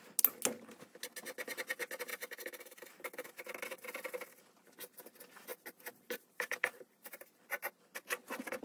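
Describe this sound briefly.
Brush marker nib scratching across drawing paper in runs of quick colouring strokes, with many small ticks in between.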